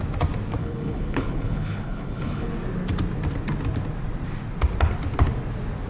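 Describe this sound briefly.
Typing on a computer keyboard: irregular key clicks as a name is entered.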